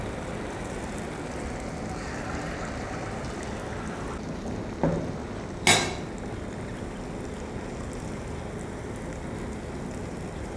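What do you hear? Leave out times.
Sweet wheat-flour batter fritters (gulgule) frying in hot oil in a kadhai, a steady sizzle and bubbling.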